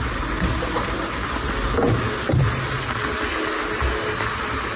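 Corn tortilla wedges frying in hot oil in a pan, a steady sizzle, with two sharp clicks about two seconds in.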